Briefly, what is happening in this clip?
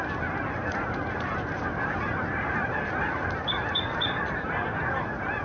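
A large flock of lesser Canada geese calling in the distance: a steady, dense chorus of many overlapping honks and cackles.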